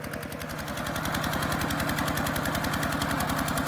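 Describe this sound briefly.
Single-cylinder diesel engine of a two-wheel walking tractor running under load, a fast, even chugging as it pulls a loaded wooden trailer through mud and water.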